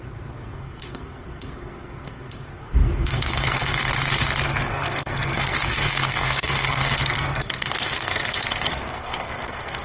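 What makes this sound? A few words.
marbles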